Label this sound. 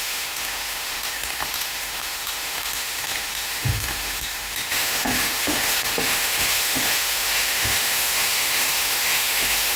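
stir-frying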